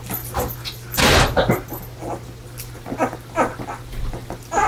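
Young puppies, about three weeks old, making scattered short squeaks and whines, with one loud sudden sound about a second in.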